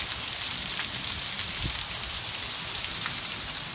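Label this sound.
rain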